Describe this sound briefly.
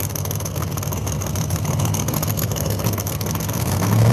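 Drag-racing car engines accelerating, their pitch climbing in steps as they shift through the gears, over a steady engine drone.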